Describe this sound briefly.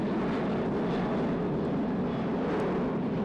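Loud, steady engine noise that goes on without a break.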